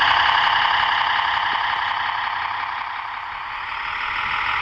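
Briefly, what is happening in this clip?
Servonaut SM3 sound module in an RC Unimog 406 crawler playing a simulated diesel truck engine through its small speaker as the truck crawls. It runs steadily.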